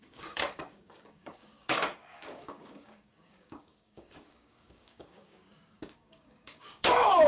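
Plastic wrestling action figures being moved and slammed by hand on a toy ring: two louder sharp knocks early on, then lighter clicks and scuffs. Near the end a loud drawn-out vocal exclamation begins.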